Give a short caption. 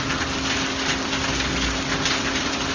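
Hail and rain falling on pavement, grass and puddles: a dense hiss of drops sprinkled with many small sharp ticks.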